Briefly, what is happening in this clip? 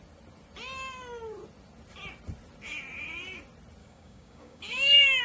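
Cat meowing again and again, about six drawn-out meows that rise and fall.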